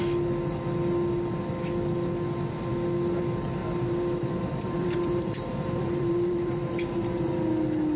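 Airbus A321's jet engines at idle thrust while taxiing, heard inside the cabin: a steady hum with a low rumble and a couple of steady tones, the main tone beginning to drop in pitch near the end. A few faint light clicks sound over it.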